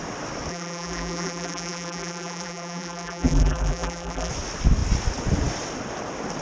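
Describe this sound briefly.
Whitewater river rushing and splashing around a plastic whitewater kayak as it runs through waves, with wind buffeting the microphone.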